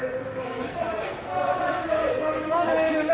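Photographers' voices talking and calling out over one another, too overlapped to make out words.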